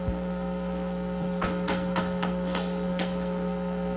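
Steady electrical mains hum from the lecture-hall microphone system, with a quick run of about seven sharp taps of chalk on a blackboard in the middle.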